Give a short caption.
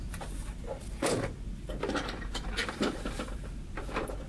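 Papers, folders and small objects being handled on an office desk: a string of small clicks, knocks and rustles.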